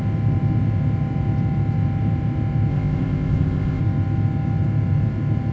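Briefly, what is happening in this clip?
Passenger airliner cabin noise from the jet engines and airflow: a steady low roar.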